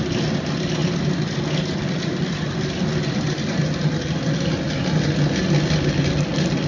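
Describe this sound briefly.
Homemade magnet-crankshaft engine prototype running steadily: a small electric motor spinning a heavy steel flywheel and crank in an aluminium frame, giving a constant hum with a fast mechanical rattle.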